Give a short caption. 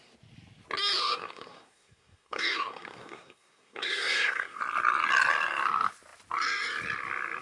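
Warthog squealing in distress while a leopard holds it: loud squeals in about six bouts.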